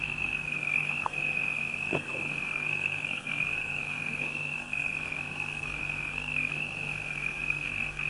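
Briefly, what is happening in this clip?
A steady, high-pitched chirring chorus of night-calling animals that wavers slightly but never stops, over a faint low hum.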